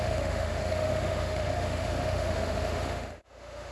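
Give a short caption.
Engine of a modified off-road 4x4 running and revving up and down as it works along the trail.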